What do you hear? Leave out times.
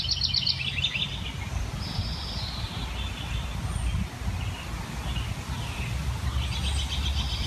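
Small songbirds chirping and singing.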